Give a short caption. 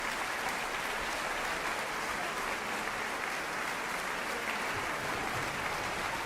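Audience applauding steadily, a dense, even clapping that neither builds nor fades.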